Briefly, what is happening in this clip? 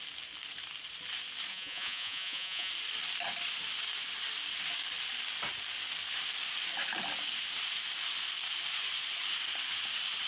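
Fried rice with vegetables sizzling in a hot nonstick frying pan as a wooden spatula stirs and turns it. The sizzle is steady.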